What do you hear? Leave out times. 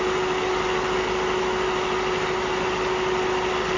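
Caterpillar 120 motor grader engine running steadily with a constant hum.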